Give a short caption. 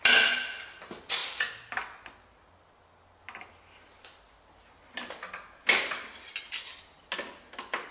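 Bench-top sheet-metal folder being worked: a series of sharp metallic clanks and rattles as the clamping bar and bending leaf are moved and the sheet-metal piece is bent and handled.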